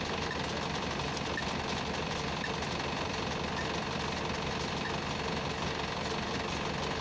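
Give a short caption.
An engine running steadily.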